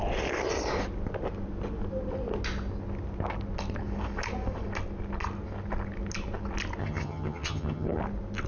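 Close-up mouth sounds of a man eating smoked pork curry with rice by hand: a loud mouthful about half a second in, then chewing with many short, irregular smacks.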